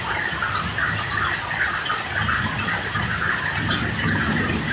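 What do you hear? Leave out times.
Steady hiss of heavy rain falling.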